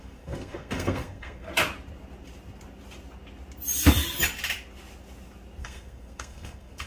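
Knocks, clatter and scraping from handling sink drain pipe fittings and a tool on the trap's metal band clamp. There are a few short knocks early, one loud clattering scrape about halfway through, then small clicks.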